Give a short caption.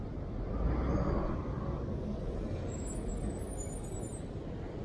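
City street traffic noise: a steady rumble of passing vehicles.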